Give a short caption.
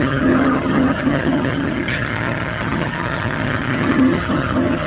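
Beta 200RR two-stroke enduro motorcycle engine under riding load, its pitch rising and falling over and over as the throttle is opened and closed.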